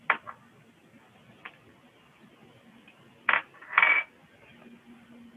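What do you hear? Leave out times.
A few light, sharp taps and clicks of a stylus on a tablet screen during handwriting.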